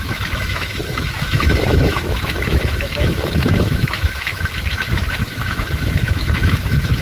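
Hooked fish splashing and thrashing in the water at the bank as it is played on a rod, over a steady low rumble.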